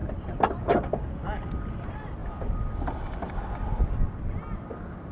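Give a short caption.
Wind rumbling on the microphone in the open cockpit of a Searey amphibian floating on the water, engine off.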